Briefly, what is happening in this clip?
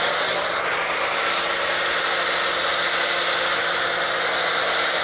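Kärcher electric pressure washer's motor and pump running steadily under load with the hiss of a foam cannon spraying.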